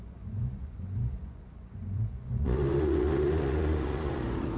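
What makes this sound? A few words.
vehicle engine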